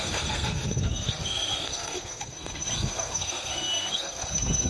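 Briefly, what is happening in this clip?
Sensorless brushless electric motors of a four-motor RC rock crawler whining as the throttle is worked. About five short whines each rise in pitch and cut off, over a steady high-pitched whine and a low rumble.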